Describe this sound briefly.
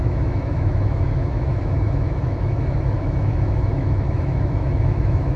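Steady low rumble of a car's engine running, heard from inside the cabin, with no change in pitch or level.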